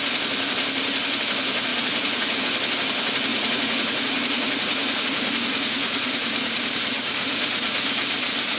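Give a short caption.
Compressed air hissing through a small hand-built brass twin-cylinder model steam engine, which runs fast with a rapid even pulse from its cylinders.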